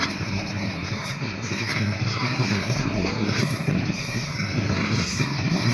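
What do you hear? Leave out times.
Passenger train running along the track, heard from the open doorway of a moving coach: a steady rumble and rush with the wheels clattering over the rail joints.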